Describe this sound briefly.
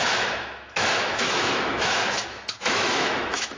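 Handgun shots fired in an indoor concrete-walled range, a steady string of them with a long echoing tail after each.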